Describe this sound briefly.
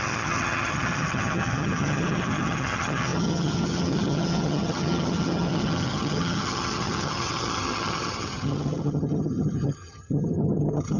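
Mahindra Arjun Ultra-1 555 DI tractor's four-cylinder diesel engine running as the tractor drives.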